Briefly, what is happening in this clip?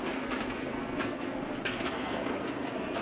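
Railway freight wagons moving in a rail yard: a steady rumble with metal wheels squealing on the rails, broken by scattered metallic clanks and knocks.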